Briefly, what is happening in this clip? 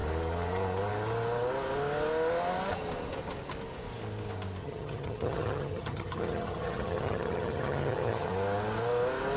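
Cosworth engine of a Fiesta off-road prototype driven hard, heard from inside the cockpit: revs climb in repeated rising sweeps, break off and drop back, with a couple of longer low-rev stretches before it pulls up again.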